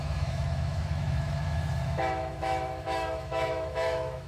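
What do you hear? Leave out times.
Norfolk Southern diesel freight locomotives passing close by with a heavy engine rumble and wheels clattering on the rails. Their multi-note air horns sound in several long blasts.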